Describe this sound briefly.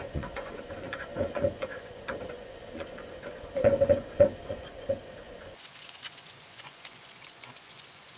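Underwater sound on the sea floor: irregular sharp clicks and crackles over a steady low hum.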